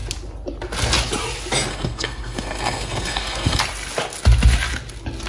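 Groceries being unpacked on a counter: bags and packaging rustling, with small knocks and clatter as items are set down, and a dull thump about four seconds in.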